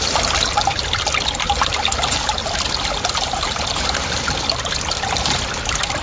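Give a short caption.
Small woodland creek trickling over rocks. Several sharp knocks, from the RC rock crawler's tyres and chassis on the rocks, break through the water sound.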